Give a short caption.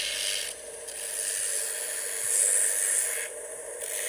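Belt grinder running, its abrasive belt over a contact wheel grinding a wenge wood knife handle and its steel tang flush.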